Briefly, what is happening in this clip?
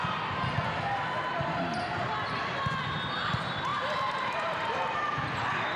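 Indoor volleyball play in a large gym: many voices of players and spectators calling and chattering, with thuds of ball contacts and brief high squeaks of athletic shoes on the court floor, recurring several times.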